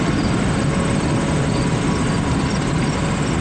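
Steady low rumble of engine and road noise from a car rolling slowly behind a flatbed truck, with faint high chirps over it.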